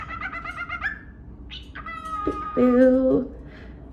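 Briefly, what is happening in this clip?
Cockatiel chattering.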